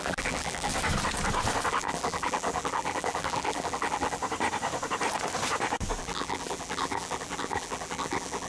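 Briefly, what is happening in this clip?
A Belgian Malinois panting hard, with scattered sharp clicks and scrapes of its teeth gnawing a rock.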